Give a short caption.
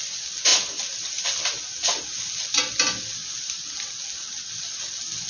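Pupusas sizzling on a stovetop comal and griddle, a steady high hiss.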